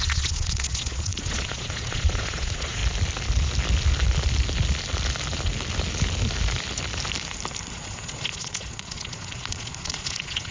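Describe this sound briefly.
Crunching and chewing of crisp-fried rhinoceros beetles.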